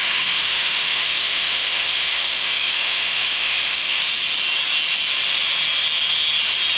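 Handheld angle grinder winding up and then grinding steadily on a steel rotary cutter blade, sharpening the edge and grinding out nicks.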